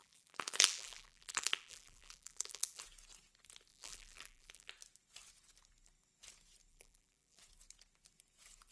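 Soft, thick mochi-style slime being stretched, folded and squeezed by hand, giving a run of small crackles and clicks. The loudest comes about half a second in.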